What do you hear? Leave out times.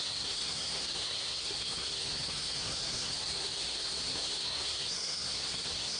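Radio-controlled car's motor whining steadily, its pitch dipping and rising again and again as the throttle changes, over a constant hiss.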